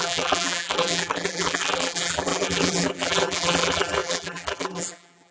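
Many small firecrackers going off in rapid, dense succession, a continuous crackle of sharp pops that dies away about four and a half seconds in.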